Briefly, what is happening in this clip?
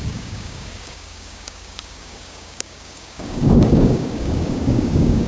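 Thunderstorm: thunder rolling over steady rain.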